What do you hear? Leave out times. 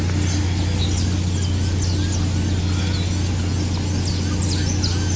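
A steady low hum, like a motor or pump running, with birds chirping over it.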